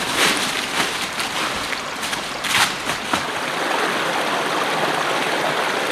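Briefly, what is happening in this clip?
Steady rush of a forest stream, with a few footsteps on rock.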